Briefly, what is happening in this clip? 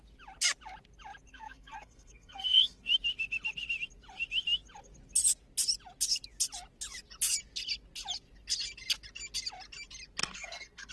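Grey francolins calling.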